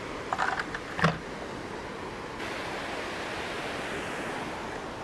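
Water rushing steadily down a concrete dam spillway and churning at its foot, with a few short sharp knocks a little after half a second in.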